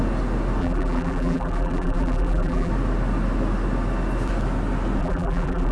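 Steady diesel railcar noise heard inside the driver's cab: an even low engine hum with a constant running rumble.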